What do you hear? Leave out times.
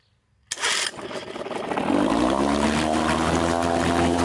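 1972 Johnson 4 hp two-stroke outboard being pull-started.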